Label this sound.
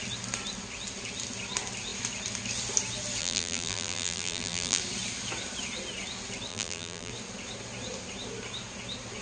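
frying batter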